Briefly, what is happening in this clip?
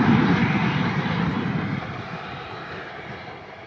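Two coal-fired narrow-gauge Rio Grande K-36 steam locomotives working a double-headed passenger train.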